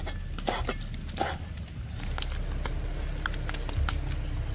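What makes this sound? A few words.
knocking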